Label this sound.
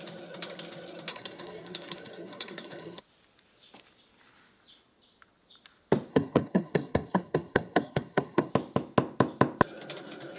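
sewing machine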